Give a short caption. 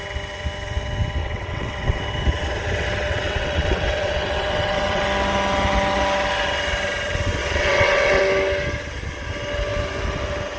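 Radio-controlled Roban AS350 Squirrel scale helicopter in flight.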